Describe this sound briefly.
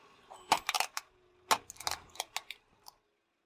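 Car tyre rolling over and crushing small plastic and wire objects on asphalt: bursts of sharp cracks, crunches and pops, about six clusters with short silences between them, over a faint steady hum.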